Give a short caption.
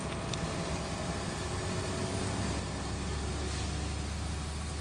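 Inside a Wright StreetCar (Volvo B7LA) articulated diesel bus on the move: a steady low engine rumble with a drivetrain whine that sinks and climbs in pitch several times as the bus slows and speeds up. Faint rattles of the body and fittings sound now and then.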